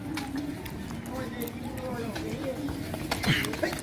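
Children playing street football: faint calling voices, with scattered taps of a ball being kicked and feet running on a dirt road.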